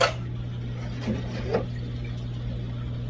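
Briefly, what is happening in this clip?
Saltwater aquarium's pumps and powerheads humming steadily, with water trickling and bubbling at the surface. A few sharp clicks or small splashes stand out.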